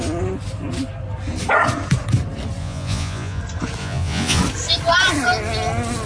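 Week-and-a-half-old puppies whimpering and squealing: a short yelp about two seconds in, then wavering, rising-and-falling squeals near the end.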